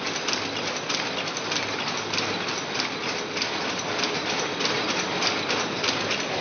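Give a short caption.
Automatic safety-pin making machine running, its wire-forming mechanism clattering in a steady, rapid rhythm of metal clicks as it bends and coils wire into pins.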